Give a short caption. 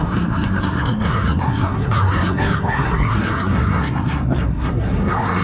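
Several people laughing at once, their laughs overlapping continuously, over a low steady hum.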